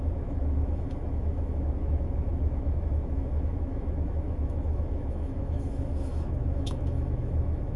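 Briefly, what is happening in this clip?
Steady low hum of a car's engine idling, heard from inside the cabin.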